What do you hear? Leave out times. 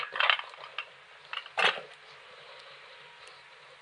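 Metal clinking and rattling as a Superkalan gas-stove burner top unit is handled and lifted out of its cardboard box.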